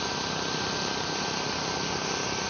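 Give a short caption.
Large-scale RC UH-1D Huey helicopter's model gas-turbine engine and rotor running.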